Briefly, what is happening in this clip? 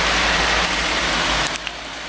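Diesel engines of heavy fire engines pulling away and accelerating, their pitch rising and falling, over a steady hiss of tyres on a wet road.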